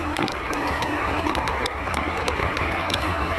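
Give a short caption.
McDonnell Douglas MD-11's three jet engines at takeoff power on the takeoff roll, growing steadily louder as the airliner comes nearer.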